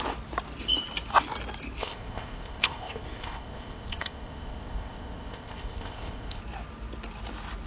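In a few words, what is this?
ice chewing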